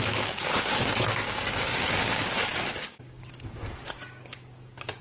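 Plastic frozen-food bag of mini waffles crinkling loudly as it is handled, for about three seconds. It then cuts off abruptly to a quieter low hum with a few light clicks.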